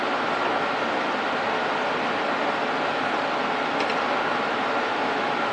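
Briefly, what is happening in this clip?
Steady mechanical hum and hiss of a workshop background machine, even throughout.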